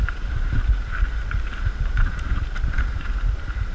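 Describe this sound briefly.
Mountain bike riding over a loose gravel trail, recorded on a GoPro: a steady low rumble of wind and trail vibration, small rattles and knocks from the tyres and bike, and a steady high whine.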